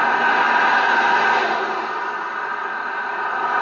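Steady road traffic noise, easing slightly in the middle.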